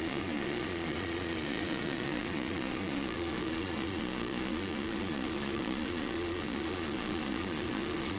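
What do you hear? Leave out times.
Kawasaki ZX-6R's inline-four engine idling steadily.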